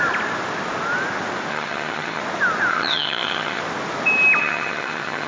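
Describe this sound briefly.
Mountain stream rushing steadily over rocks. Over it come frequent short, high chirps and whistles at irregular intervals, some sliding down in pitch, some up, some held briefly on one note.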